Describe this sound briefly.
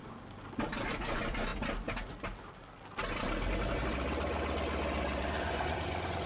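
Continental R-975 C4 nine-cylinder radial engine of an M4 Sherman tank running at low revs with an irregular beat. Its pitch shifts a few times along the way.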